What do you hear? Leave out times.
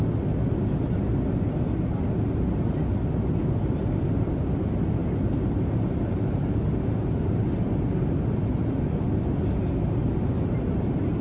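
Steady cabin noise inside a Boeing 787-8 airliner in flight: an even, low-pitched hiss of air and engine noise that does not change.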